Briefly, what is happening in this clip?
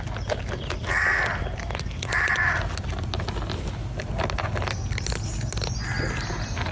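A cat crunching dry kibble: many sharp, irregular crunches and clicks throughout.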